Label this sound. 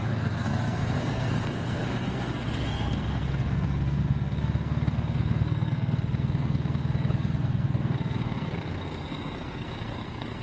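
truck engine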